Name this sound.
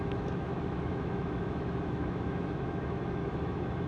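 bus engine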